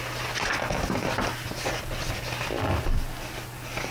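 Paper pages of a large picture book rustling as it is opened and handled, in a cluster of short rustles about a second in and another near three seconds.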